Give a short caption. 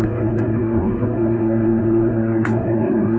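Steady hum of a window air conditioner.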